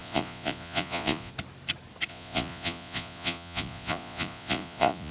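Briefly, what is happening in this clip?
Wooden pestle pounding garlic, shallots and red chilies in a wooden mortar.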